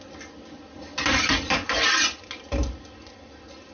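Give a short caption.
Metal pot and kitchen utensils clattering and scraping in short, irregular bursts with quiet spells between, as blanched broccoli is handled after its boiling.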